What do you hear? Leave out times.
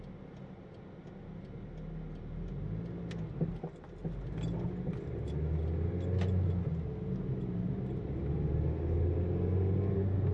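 Car driving with light rattling and a few clicks.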